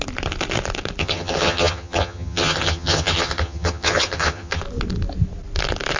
Rock fall: climbing a mountain and little rocks fall, walking on gravel. OWI. Recorded with a Rode Ntg-2 dynamic microphone and Zoom H6 recorder. Post processed to deepen the sounds. Recorded in a sound booth at Open Window Institute with lots of tiny rocks.